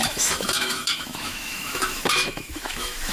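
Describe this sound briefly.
A small portable gas stove being lifted out from among bags and bedding.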